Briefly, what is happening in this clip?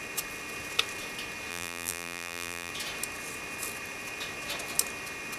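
Pet rats scrabbling about their wire-mesh cage: scattered light clicks and scratches.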